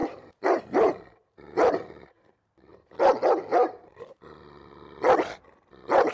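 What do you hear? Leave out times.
A dog barking repeatedly: single barks with short pauses between them.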